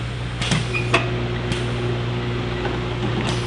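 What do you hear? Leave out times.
Automatic overflow bottle-filling machine running: a steady hum with irregular sharp knocks and clatters of plastic jugs and machine parts.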